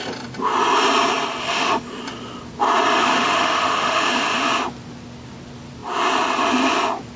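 A person blowing three long puffs of breath, the middle one the longest.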